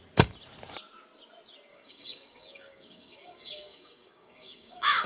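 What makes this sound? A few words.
digging bar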